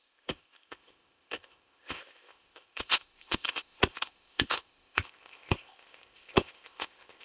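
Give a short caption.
A blade chopping into bamboo.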